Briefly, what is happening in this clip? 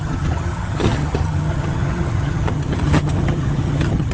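Mini excavator's diesel engine running, with repeated knocks and clatter of wooden deck boards being torn loose and dropped by the bucket.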